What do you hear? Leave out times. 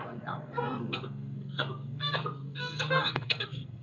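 A young child crying and whining in short broken bursts.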